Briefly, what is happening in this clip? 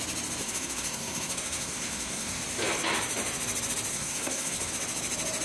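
Vegetables hissing steadily in a hot pan while a wooden spatula stirs them, knocking and scraping against the pan several times.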